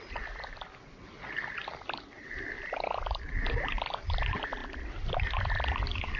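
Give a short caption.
Fishing reel being cranked to retrieve a cast lure: quiet rapid clicking and whirring, with soft water sounds.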